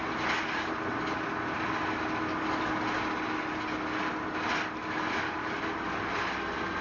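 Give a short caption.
Onboard running sound of a Mitsubishi Fuso Rosa minibus: its diesel engine and road noise.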